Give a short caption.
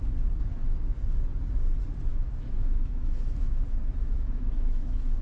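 Steady low rumble of the ferry's engines and hull, heard inside the ship.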